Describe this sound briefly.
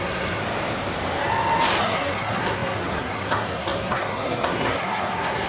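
Automated car body-shop line with industrial welding robots running.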